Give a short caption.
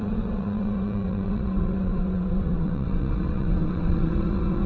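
Aprilia Tuono motorcycle engine running at speed over wind rush.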